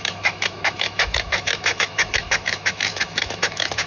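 Scissors snipping through card stock in quick short cuts, about five or six snips a second.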